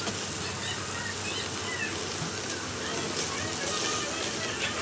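Carne asada steaks and green onions sizzling over a charcoal kettle grill as a steady hiss, with faint voices in the background.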